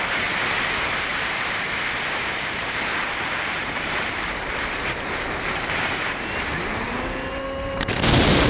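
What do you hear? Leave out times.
Electric motor and propeller of a 64-inch Extreme Flight MXS RC aerobatic plane, heard from an onboard camera over wind rush.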